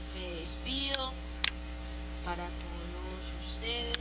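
Steady electrical mains hum picked up by the recording microphone, with a few sharp computer-mouse clicks and some brief faint voice-like chirps.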